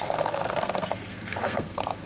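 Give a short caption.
Plastic piping bag crinkling and rustling in short, faint bursts as buttercream is squeezed onto macaron shells, with the light rustle of gloved hands and a few soft clicks as shells are handled.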